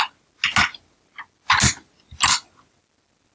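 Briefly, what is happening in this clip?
Keys being typed on a computer keyboard in short, irregular bursts of clicks, with pauses between the bursts.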